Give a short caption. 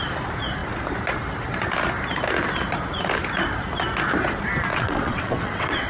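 Birds chirping and calling.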